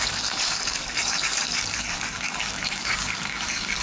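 Curry powder sizzling and crackling in hot oil in a pot: the curry being "burned" in the oil, the first stage of Jamaican curry goat before the meat goes in.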